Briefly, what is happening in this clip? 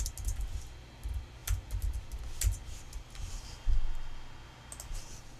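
Computer keyboard keys pressed one at a time in scattered, irregular clicks.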